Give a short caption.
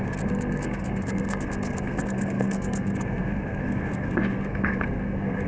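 Brown crayon rubbing back and forth on paper, a faint steady scratching as an area is coloured in.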